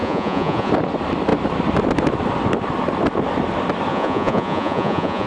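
Wind rushing and buffeting over a phone's microphone: a loud, steady rush with frequent crackles.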